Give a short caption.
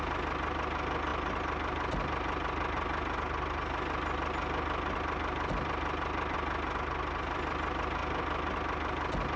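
Tractor engine running steadily.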